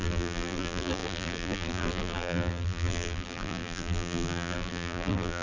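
Mountain bike riding fast down a dirt forest trail: tyres rolling over packed dirt and roots, with repeated knocks and rattles from the bike over the bumps.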